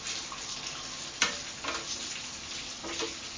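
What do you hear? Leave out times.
Pork belly sizzling steadily as it grills.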